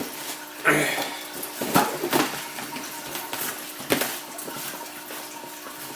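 Cardboard shoebox being tipped, handled and set down on a table: a few dull knocks and scrapes, the loudest about one and a half seconds in, over a steady low hum.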